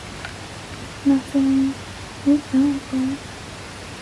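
A person humming to herself in two short phrases, two notes and then three, all at nearly the same low pitch.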